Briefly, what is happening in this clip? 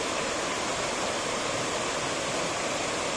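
Flowing water rushing steadily.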